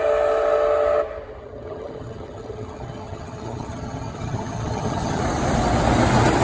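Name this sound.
steam train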